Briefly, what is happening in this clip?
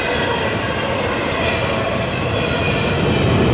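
Freight train of autorack cars rolling past close by, a steady rumble and rattle of steel wheels on rail.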